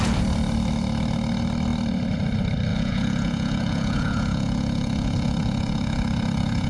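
Briggs & Stratton 206 single-cylinder four-stroke kart engine running loud and at a steady pitch, with a heavy low rumble.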